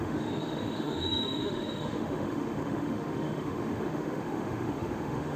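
A whiteboard marker drawing, giving a faint thin high squeak from about half a second in for under two seconds, over a steady background hiss of room noise.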